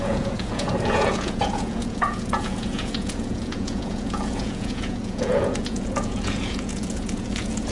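Salmon fillet sizzling in butter and garlic in a cast iron skillet, with a wooden spoon scraping and tapping in the pan as the fish is basted.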